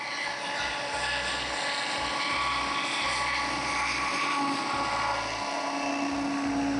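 Size-600 electric RC AS350 scale helicopter hovering at a low headspeed: a steady motor and rotor whine made of several fixed tones. Wind buffets the microphone in gusts, giving a low rumble that comes and goes.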